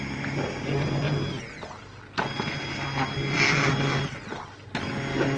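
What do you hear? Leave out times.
Immersion hand blender blending soup in a steel pot.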